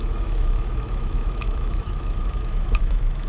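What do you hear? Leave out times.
Wind buffeting the microphone of a camera riding along on a moving bicycle.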